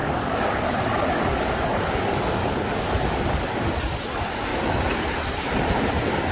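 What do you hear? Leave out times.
Steady rush of water from a rocky mountain river, with a restless low rumble underneath.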